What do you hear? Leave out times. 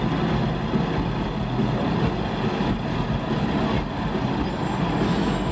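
Old bus running: a steady low engine hum with rattles and small knocks.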